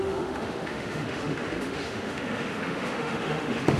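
Sports-hall ambience: a steady murmur of crowd voices with scattered light clicks of table tennis balls. One sharp click comes near the end.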